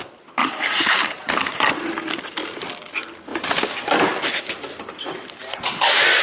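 Foil trading-card packs from a Fleer Showcase hockey box crinkling and clattering as they are handled and set down on a stack on a table, in several separate bursts, the loudest and longest crinkle near the end.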